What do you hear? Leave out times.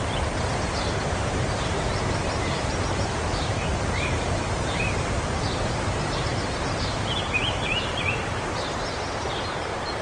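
Steady rushing of river water.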